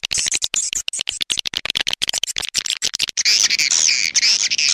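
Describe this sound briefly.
Swiftlet call sound, the recorded twittering of edible-nest swiftlets played through a swiftlet house's speakers to lure the birds in. It is a dense, rapid, high chirping chatter with brief breaks.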